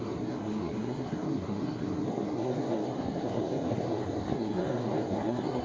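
WAP7 electric locomotive running slowly up to the train to couple, a steady mechanical hum with a faint steady tone, slowly getting louder as it comes closer.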